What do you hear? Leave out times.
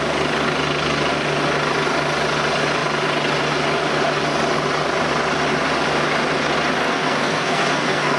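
Rescue helicopter flying low, its rotor and engine making a steady, loud drone with a constant low hum.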